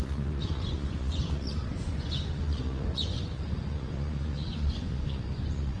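Short high chirps, about one or two a second at irregular intervals, over a steady low rumble.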